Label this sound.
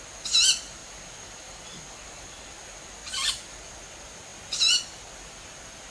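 bird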